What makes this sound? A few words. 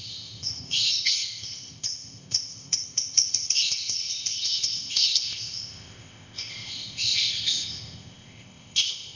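lovebird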